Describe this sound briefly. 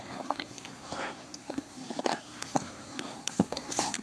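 Puppies mouthing and chewing a hard bone-shaped chew toy in play: irregular sharp clicks and knocks of teeth on the bone.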